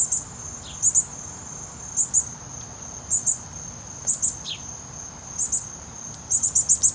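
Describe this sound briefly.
Insects chirping.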